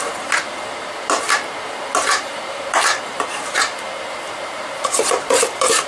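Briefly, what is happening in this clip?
Metal spoon scraping and clinking against a stainless steel mixing bowl while scooping out thick chocolate pudding filling: irregular runs of quick, sharp taps with short pauses between.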